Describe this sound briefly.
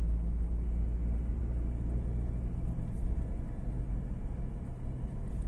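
Steady deep rumble of a moving car heard from inside the cabin.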